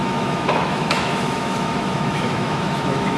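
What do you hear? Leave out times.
Hand-cranked flywheel meat slicer cutting cured ham.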